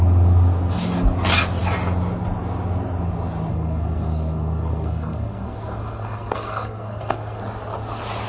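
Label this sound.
cricket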